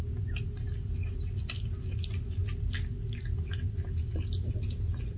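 Cat eating wet cat food off a plate: faint, irregular wet chewing and smacking clicks, over a low steady hum.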